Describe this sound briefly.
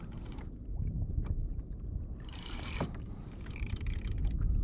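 Fishing reel cranked in short spurts against a hooked fish, its gears giving bursts of fast clicking. Under it runs a steady low rumble of wind and water against the kayak hull.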